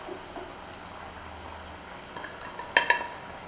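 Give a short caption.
A steel slotted skimmer clinking and scraping now and then against a frying pan as pieces are turned and lifted out of hot oil, over a faint steady hiss of frying.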